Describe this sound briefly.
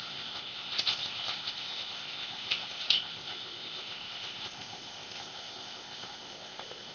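Hot oil sizzling as vegetable-filled syabali pastries fry in a wok.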